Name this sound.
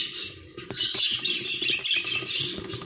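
budgerigar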